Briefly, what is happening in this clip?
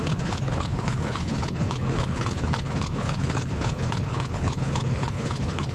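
A tuned engine revved hard and held high, with a fast, continuous crackle of exhaust pops over a steady low drone.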